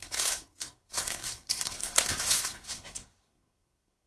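Foil wrapper of a Panini Prizm Premier League hobby pack crinkling in a run of short rustling bursts as the pack is torn open and the cards slid out. It stops about three seconds in.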